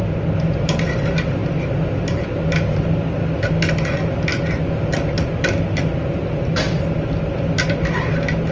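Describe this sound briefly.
Kitchen clatter.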